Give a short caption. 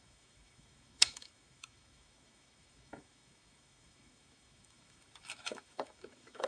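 Utility knife blade cutting and shaving curls off a bar of soap, making short, sharp crunches with pauses between them.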